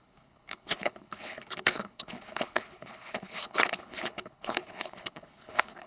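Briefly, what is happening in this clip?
Handling noise from the camera being picked up and turned around.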